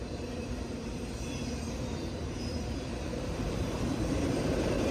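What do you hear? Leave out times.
Freight train cars rolling past close by.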